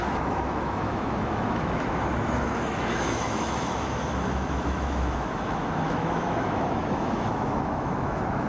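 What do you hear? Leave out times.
Steady roadside traffic noise from cars passing on a busy city street.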